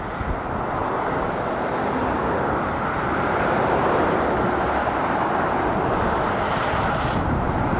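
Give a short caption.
Steady motorway traffic noise: a continuous rush of tyres and diesel engines as heavy lorries and cars pass.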